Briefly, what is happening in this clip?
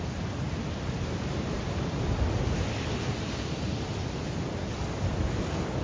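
Ocean waves washing onto the shore, with wind rumbling on a phone's microphone.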